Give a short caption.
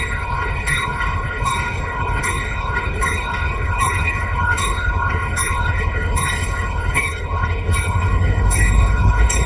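Diesel locomotive departing with passenger coaches.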